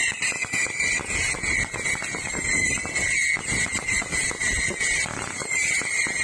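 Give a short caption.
Dense fireworks barrage: many whistling fireworks sounding together, each pitch sliding downward, over a continuous crackle of bursts and bangs.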